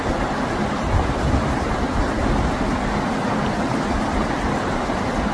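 Steady rush of running water from a shallow, rocky mountain stream.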